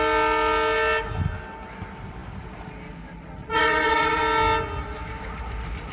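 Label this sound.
diesel locomotive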